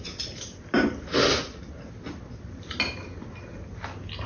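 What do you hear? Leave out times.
Eating sounds at a table: bowls and chopsticks knocking.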